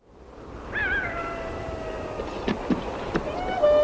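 A howling animal call: it wavers at first, then settles into one long, slowly falling note, and a second howl begins near the end. A few sharp clicks sound in between.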